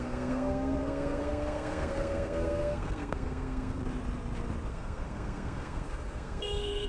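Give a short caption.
Bajaj Pulsar RS 200's single-cylinder engine running smoothly under way over steady wind and road noise.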